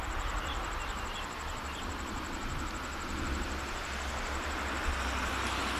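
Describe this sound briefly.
Diesel train engine running with a low steady hum as a train draws near, mixed with road traffic noise.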